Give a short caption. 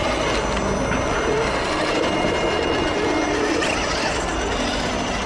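Radio-controlled Traxxas TRX-4 crawler's electric motor and geared drivetrain whining steadily as the truck pushes through deep snow.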